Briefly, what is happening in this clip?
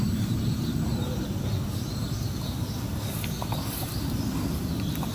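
Golden retriever puppy gnawing on a dog bone: irregular short clicks and scrapes of teeth on the bone, in loose runs, over a low rumble of chewing.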